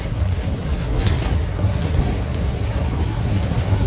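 Steady low rumble of engine and road noise heard from inside a moving road vehicle's cabin.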